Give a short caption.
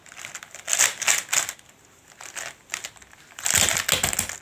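Plastic felt-tip sketch pens (Faber-Castell Connector pens) clicking and rattling against each other as they are handled and tipped out in a heap onto a bed cover. The sound comes in three main bursts.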